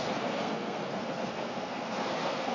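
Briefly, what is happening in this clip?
Container freight train's wagons running past at line speed: a steady rumble and clatter of wheels on the rails.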